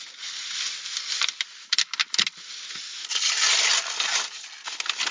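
Paper and plastic grocery bags rustling and crinkling as they are opened and handled, with a few sharp clicks about two seconds in and a louder stretch of crinkling midway.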